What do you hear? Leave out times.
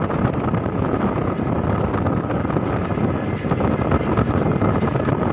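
Road vehicle travelling across a bridge: steady engine and road noise with wind buffeting the microphone, and a faint steady high whine.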